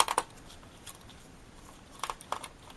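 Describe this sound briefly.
Small plastic clicks and short scrapes of a screwdriver and loose Phillips screws being worked on a laptop's plastic bottom case, in a few scattered clusters.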